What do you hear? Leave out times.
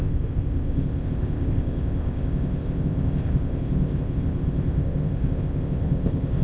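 Volgabus-5270.G2 city bus, fuelled by liquefied natural gas, under way: a steady low drone of engine and road noise inside the cabin.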